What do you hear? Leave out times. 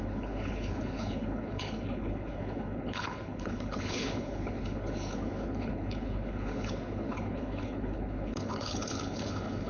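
Close-up chewing and biting of crispy fried chicken, with small crackles and clicks as skin and meat are torn off the bone by hand, over a steady low hum.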